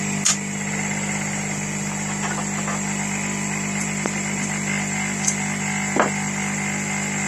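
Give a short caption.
Hot air rework station running with a steady hum, and three light clicks.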